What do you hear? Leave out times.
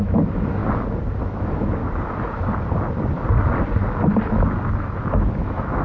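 Wind buffeting the microphone with a steady low rumble and rushing water noise from windfoiling.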